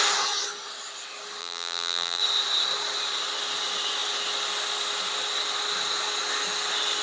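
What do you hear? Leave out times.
WEN HA5932 handheld spindle sander, bench-mounted, switched on and running.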